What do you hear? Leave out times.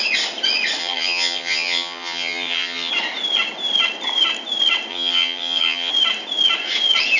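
Runs of high, thin chirping calls: a short burst.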